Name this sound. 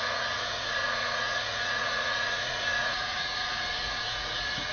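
heat gun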